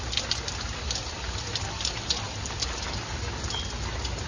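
Rain falling steadily: a constant hiss with many irregular drop ticks close by, over a steady low rumble.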